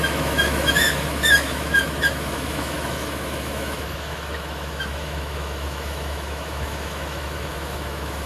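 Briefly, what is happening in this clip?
CAT D5K XL bulldozer's diesel engine running steadily under load as it pushes soil with its blade.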